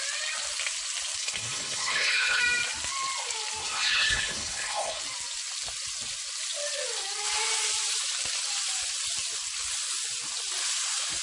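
Mexican chorizo sizzling steadily in hot oil in an aluminium caldero, with a high voice heard briefly twice, about two and four seconds in.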